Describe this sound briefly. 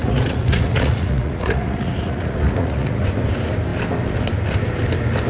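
Kitchen utensils being handled during food preparation: a string of irregular sharp clicks and light scrapes over a steady low hum.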